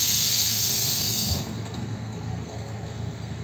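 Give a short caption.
Scania CN113CLL city bus.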